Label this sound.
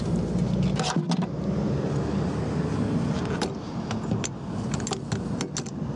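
luggage latch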